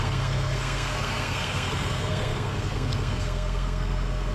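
2003 Ford F350's 6.0-litre Power Stroke V8 turbo-diesel idling steadily. The newly replaced power steering pump gives no audible whine.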